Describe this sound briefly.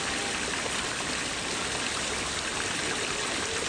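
Water jets pouring from stone dragon-head spouts and splashing steadily into a pond.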